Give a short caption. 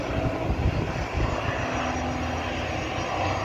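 Embraer Praetor 600 business jet's Honeywell HTF7500E turbofans running at low power as it taxis, heard from afar as a steady engine noise.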